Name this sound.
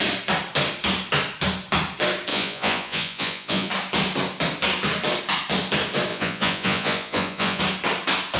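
stick striking tyre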